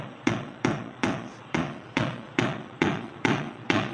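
Wooden-handled hammer driving a nail into a wall in a steady run of strikes, about two and a half a second.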